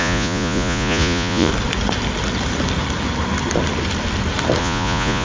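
Pork sizzling faintly on a grill pan over a portable butane stove, a steady crackle with scattered small pops.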